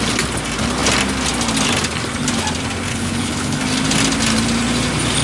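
Engine and road noise inside the cabin of a square-bodied VW Voyage being driven. The engine note rises slightly about half a second in and then holds steady, with a few faint clicks over it.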